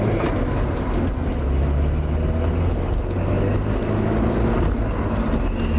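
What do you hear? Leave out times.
Porsche engine heard from inside the cabin, pulling hard through the gears, its pitch climbing and dropping back several times at each shift, over steady road and tyre noise.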